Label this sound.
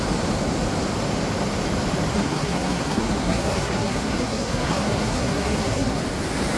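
river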